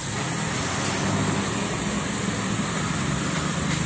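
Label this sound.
engine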